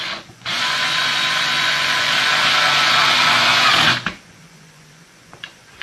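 Ferton 18V cordless drill's motor whirring steadily for about three seconds as soon as the battery pack is clicked on, then stopping with a loud clack as the battery is pulled off. It runs without the trigger held: the defective speed switch is stuck making contact.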